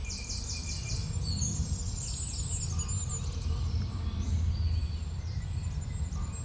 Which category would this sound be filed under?
Soundscapes > Nature